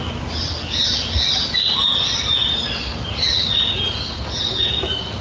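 Great kiskadee (bem-te-vi) calling, four or five loud call phrases in a row, over a faint low rumble of distant traffic.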